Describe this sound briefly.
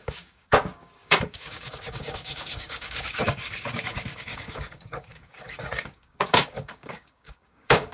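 Large kitchen knife scraping and trimming skin and fat from cow feet on a wooden cutting board, broken by many irregular sharp knocks of the blade striking the board.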